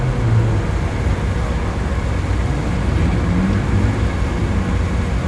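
Porsche 944's four-cylinder engine running at low speed as the car rolls slowly past, a steady low rumble with a slight rise in pitch about halfway through.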